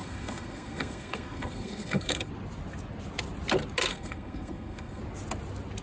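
Plastic clicks and knocks as a Nissan Micra K11's coolant expansion tank is worked loose and lifted out of the engine bay. A few light clacks come about one and a half seconds in, and a louder pair of knocks about three and a half seconds in, over a low steady hum.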